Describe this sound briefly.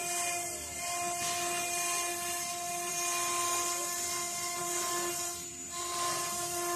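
Stone CNC router spindle running with a steady whine while its bit engraves wet marble, a gritty grinding hiss beneath the whine.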